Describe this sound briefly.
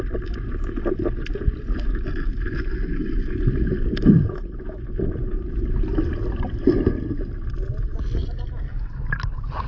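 Underwater sound picked up by a submerged camera: a steady muffled rush of water, scattered with small clicks and knocks.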